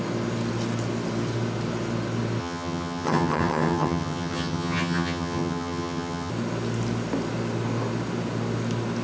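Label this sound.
boiling pot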